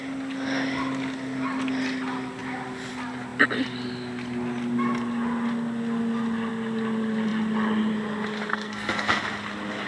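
A four-wheeler (ATV) engine idling steadily, its hum sinking slightly in pitch over the seconds.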